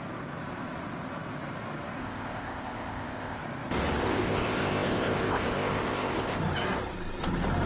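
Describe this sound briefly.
An off-road 4x4's engine running and revving while the vehicle is stuck in deep mud, heard in several abruptly cut clips.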